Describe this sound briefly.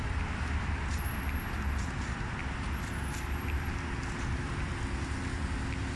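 Steady city road traffic noise.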